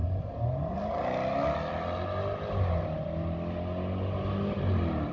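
Jaguar F-Type SVR's supercharged 5-litre V8 accelerating away. The engine note climbs in pitch, then steps down at upshifts about two and a half and four and a half seconds in, as the car draws away into the distance.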